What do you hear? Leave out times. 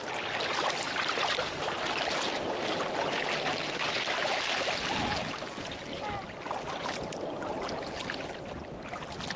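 Sea kayak paddle strokes splashing and water rushing along the hull, with wind on the microphone.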